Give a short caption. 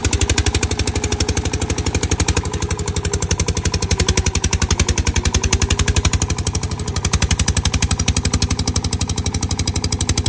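Công nông farm truck's single-cylinder diesel engine chugging under load while climbing a slope.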